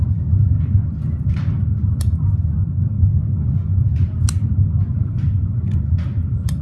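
A Damascus flipper knife flicked open and shut by hand: four sharp clicks a little over two seconds apart as the blade snaps open, with softer sliding sounds between them, over a steady low rumble.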